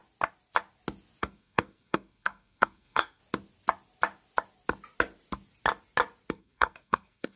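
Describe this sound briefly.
Wooden pestle pounding sliced lemongrass in a wooden mortar.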